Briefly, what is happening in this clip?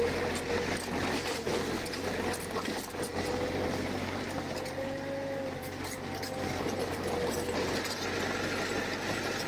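Komatsu crawler bulldozer working, its diesel engine running steadily under a constant rattle of small metallic clicks.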